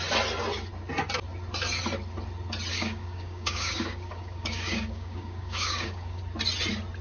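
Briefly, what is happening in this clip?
A wooden spatula stirring and scraping thick halwa around a black iron karahi in uneven strokes, with occasional sharp clicks of the spatula against the pan. A steady low hum runs underneath.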